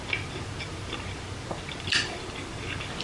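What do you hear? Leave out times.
A person eating sauce-coated seafood.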